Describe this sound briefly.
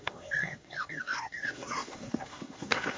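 Rat terrier puppies whining and yipping over and over in short, rising and falling cries, with scattered clicks between them.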